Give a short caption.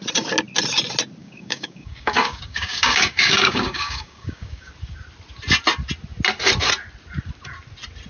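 Irregular metal clicks, scrapes and clinks of pliers and a screwdriver prying at the bent tabs of a rusty tin box, as its sheet-metal panels are worked apart and handled.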